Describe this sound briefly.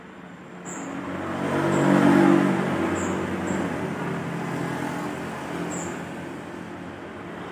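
Motor vehicles passing on the street outside.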